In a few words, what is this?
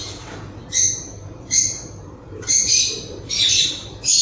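chirps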